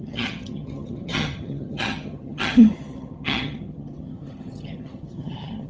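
A woman's short, breathy puffs of breath, five of them about two-thirds of a second apart, one with a brief voiced catch about two and a half seconds in: random breathing between laughs.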